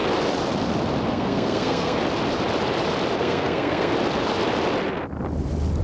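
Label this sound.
wind noise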